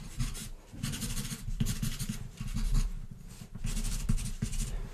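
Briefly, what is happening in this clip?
Black charcoal pencil hatching quickly on toned paper, pressed hard to lay in a strong dark. The rapid scratching strokes come in runs.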